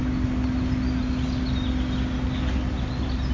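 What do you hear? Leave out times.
Freight locomotive horn held on one long steady note, sounding as the train approaches.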